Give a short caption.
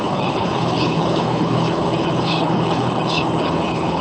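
Steady road and engine noise inside a car cabin driving at motorway speed.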